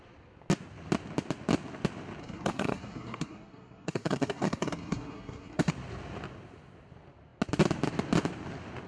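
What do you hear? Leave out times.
Aerial fireworks display: shells bursting with sharp bangs over a dense, continuous rattle of small pops.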